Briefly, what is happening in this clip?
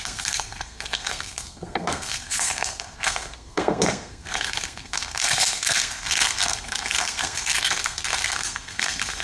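Plastic wrapper of a 2021 Score NFL trading-card pack crinkling and tearing as it is ripped open by hand.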